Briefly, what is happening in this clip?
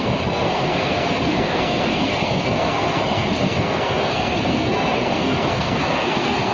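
ICF-built electric multiple unit (EMU) local train passing close at speed.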